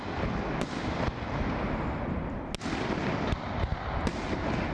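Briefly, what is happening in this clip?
Aerial fireworks display.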